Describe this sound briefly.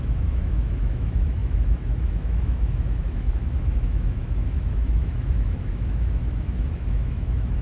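Steady rushing noise of a rainstorm, with a deep low rumble under it.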